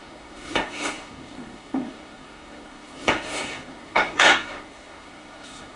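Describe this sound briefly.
Kitchen knife cutting raw potatoes into quarters on a wooden cutting board: about five separate cuts, each a quick crisp slice with a knock of the blade on the board.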